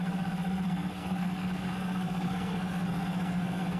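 Yamaha F5 four-stroke single-cylinder outboard motor idling steadily at low throttle, left running with the fuel tap shut so the carburettor runs dry; the engine is new and not yet run in.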